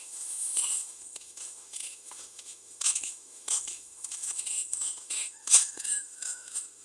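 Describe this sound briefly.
Footsteps along a dirt path through dry grass, an irregular run of soft crunching and rustling steps.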